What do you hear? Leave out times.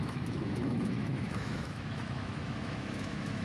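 Steady wind rush on the microphone of a handheld phone while riding a bicycle along a paved road.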